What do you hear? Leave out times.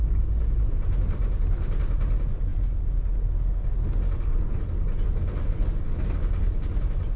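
Steady, loud low rumble of an open-top double-decker bus on the move: wind over the open top deck and the drone of the engine and tyres.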